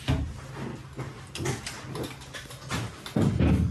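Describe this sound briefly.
Drywall crew at work: irregular knocks and thumps as sheetrock sheets are handled against the framing.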